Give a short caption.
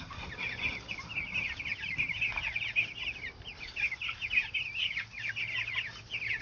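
A flock of about three-week-old meat chickens peeping continuously, many short chirps overlapping.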